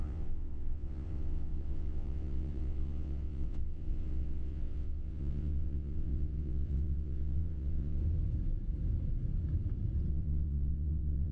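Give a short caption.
Steady low rumble inside a jet airliner's cabin as the plane moves on the ground, with engine and rolling noise.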